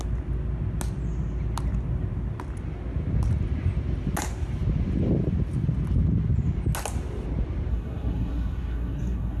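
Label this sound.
clicks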